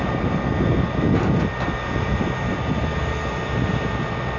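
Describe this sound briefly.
Armored bridge-launcher vehicle's engine running steadily with a constant high whine, as its launcher lowers the unfolded scissor bridge.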